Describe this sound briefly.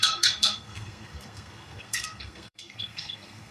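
Oil crackling and popping as battered pieces deep-fry in a wok.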